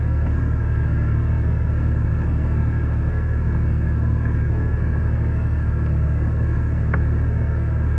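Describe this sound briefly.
A vehicle engine idling with a steady low hum.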